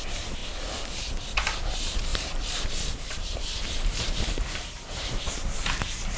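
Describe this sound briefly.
Whiteboard eraser rubbing back and forth over a whiteboard in repeated strokes, wiping off marker writing.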